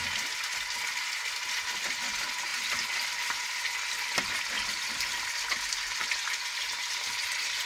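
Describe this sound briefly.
Pieces of pork tenderloin frying in oil in a stainless pot: a steady sizzle with fine crackles. A few sharp knife taps on a plastic cutting board stand out.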